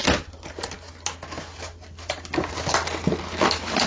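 Irregular clicks and taps of a plastic-and-diecast model truck being handled and turned on a display stand, with a cluster of clicks near the start and another about three and a half seconds in, over a faint low hum.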